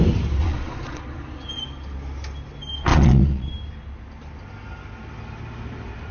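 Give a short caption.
The rear doors of a white Ford Transit van are slammed shut one after the other.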